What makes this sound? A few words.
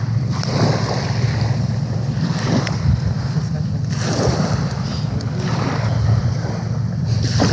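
waves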